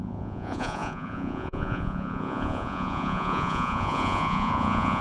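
Pickup truck doing donuts on asphalt, its tires screeching over the engine running hard. The screech builds and gets louder over the last few seconds.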